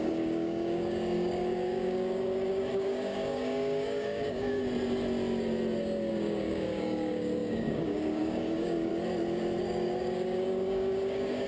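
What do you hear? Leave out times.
Late model stock car's V8 engine heard from inside the cockpit at racing speed, its note climbing along each straight and dropping sharply where the driver lifts for a turn.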